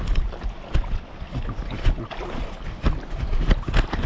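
River water sloshing and splashing around a wading angler and his landing net, with irregular knocks and a low rumble of wind and handling noise on the microphone.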